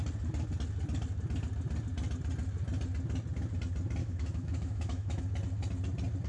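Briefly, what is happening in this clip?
2005 Big Dog Ridgeback chopper's air-cooled V-twin started on the electric starter: a couple of clicks.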